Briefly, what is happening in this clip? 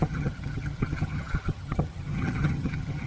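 Water lapping and sloshing against a plastic kayak hull, with wind rumbling on the microphone. A spinning reel whirs on and off as it is cranked, with a few light knocks of handling.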